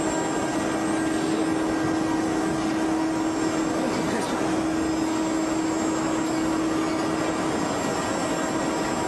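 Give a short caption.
Multi-spindle CNC wood carving machine running: the spindle motors whine steadily over the continuous rasp of the cutters carving the wooden workpieces.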